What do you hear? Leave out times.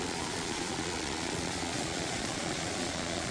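Hot spring waterfall: water cascading over rock ledges in a steady, even rush.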